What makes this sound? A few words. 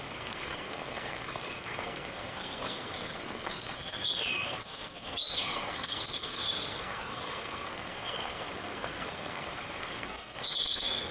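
birds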